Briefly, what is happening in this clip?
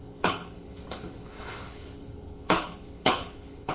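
Kitchen knife clicking against the rim of the pie dish and the wooden board while trimming excess pastry dough from the pie's edge: about six sharp, irregular clicks over a faint steady hum.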